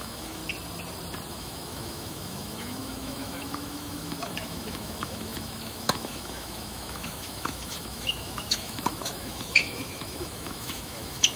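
Tennis rally on an outdoor hard court: rackets striking the ball, a string of sharp pops from about five and a half seconds in, one every second or so, mixed with short high squeaks of sneakers on the court surface.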